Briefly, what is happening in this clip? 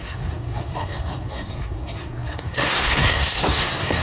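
Toy Manchester Terriers vocalizing while they play, with the hiss of water spraying from a garden hose.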